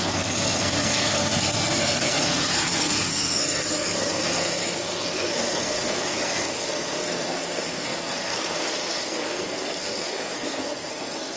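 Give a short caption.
Passenger train passing close by.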